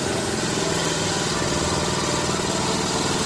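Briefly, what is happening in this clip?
Small engine of a boat-hulled floating paddy tiller running steadily.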